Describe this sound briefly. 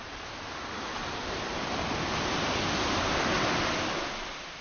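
Ocean surf washing onto a sandy beach: a steady rush of waves.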